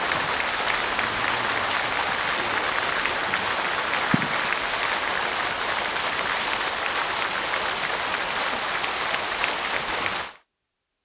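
Crowd applauding steadily, a dense even patter of clapping, which cuts off suddenly near the end.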